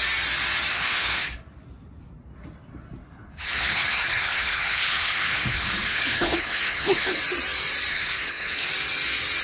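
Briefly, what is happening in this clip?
Power drill running steadily in two long runs.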